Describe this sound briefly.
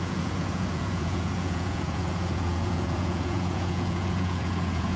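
Kubota DC-105X rice combine harvester's diesel engine running steadily under working load, its hum growing gradually louder.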